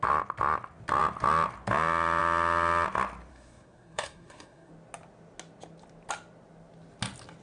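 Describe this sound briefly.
Desoldering work at the bench.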